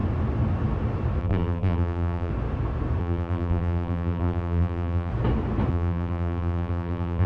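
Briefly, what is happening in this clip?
Hankyu 3300 series electric train accelerating.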